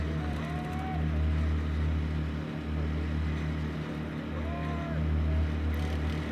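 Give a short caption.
A steady low rumble runs throughout, with a few brief dips, and faint distant voices call out now and then over it.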